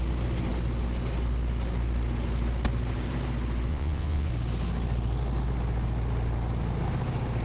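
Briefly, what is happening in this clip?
Steady drone of a Junkers Ju 52's three radial engines, heard from inside the cabin.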